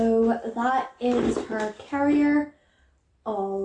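A woman talking, close to the microphone in a small room.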